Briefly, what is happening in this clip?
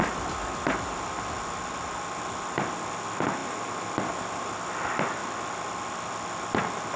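Aerial firework shells bursting: about eleven sharp bangs at uneven intervals, some in quick pairs, over a steady hiss.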